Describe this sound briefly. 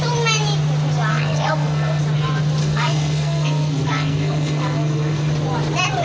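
Metro train running along an elevated track, heard from inside the car: a steady low hum.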